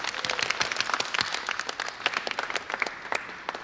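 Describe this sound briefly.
Small seated audience clapping.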